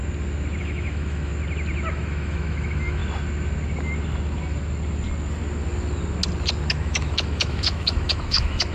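A quick run of about a dozen sharp, high-pitched animal calls, roughly five a second, starting about two thirds of the way in, over a steady low hum.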